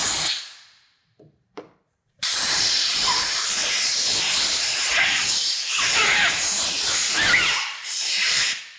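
Compressed air hissing from an air-compressor blow gun whose nozzle is forced under a rubber handlebar grip to float it onto the bar. There is a short blast at the start, then a long blast from about two and a half seconds in, briefly broken midway, with wavering squeals as air escapes from under the rubber.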